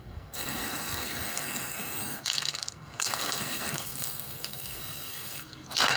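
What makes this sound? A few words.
spray can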